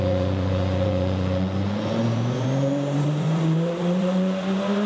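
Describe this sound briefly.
Turbocharged Toyota 1.5JZ straight-six of a drift car on a hub dyno: idling.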